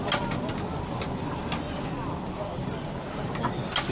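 Indistinct voices over a steady low background rumble, with a few short ticks.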